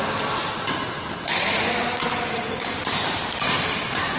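Badminton doubles rally: a quick run of sharp racket strikes on the shuttlecock, about seven in four seconds, the strongest about one and a half and two seconds in.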